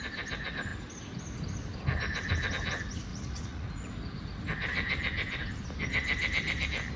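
Frogs calling from a pond: five bursts of rapid, evenly pulsed croaking, each about a second long, over a faint low rumble.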